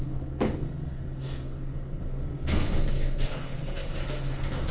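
Elevator car running with a steady low hum, a brief swish about half a second in, and louder rattling and rustling from about two and a half seconds in.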